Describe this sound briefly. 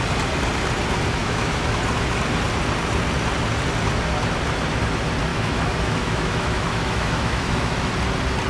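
Old farm tractor engines running as the tractors roll slowly past one after another, a steady low engine note under a constant hiss.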